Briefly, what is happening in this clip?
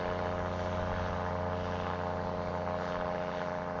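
Heavy earthmoving machinery's engine running at a steady speed.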